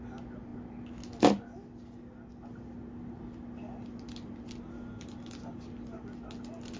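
Ribbon strips being handled and pressed down while hot-gluing a ribbon pin: faint rustles and small clicks, with one sharp knock about a second in, over a steady low hum.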